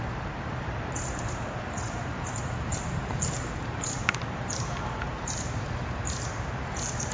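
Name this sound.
cricket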